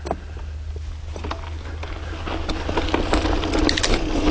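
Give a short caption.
Specialized Camber Comp 650b mountain bike rolling over a rocky dirt trail.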